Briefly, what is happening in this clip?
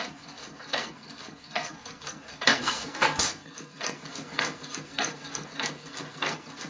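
New Holland 1 1/2 horsepower hit-and-miss engine running.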